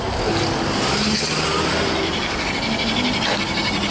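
Road traffic on a busy street: cars and a van driving past close by, a steady mix of engine hum and tyre noise.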